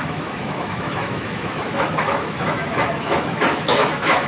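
Commercial kitchen noise: a steady rushing hiss with metal utensils and pans clattering from about two seconds in.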